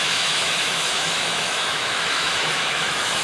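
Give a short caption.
Steam locomotive letting off steam: a loud, steady hiss and roar of escaping steam that holds without a break.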